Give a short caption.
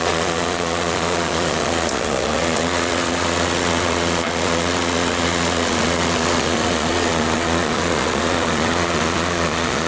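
Diesel engine of a NOE forestry tractor running steadily, with a few knocks.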